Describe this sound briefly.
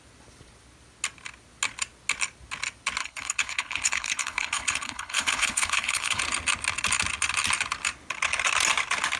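Gaming keyboard being typed on and mashed: a few scattered key clicks.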